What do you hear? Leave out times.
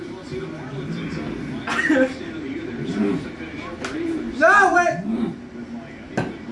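Several people laughing and groaning, with short pained cries, reacting to the burn of a super-hot peanut.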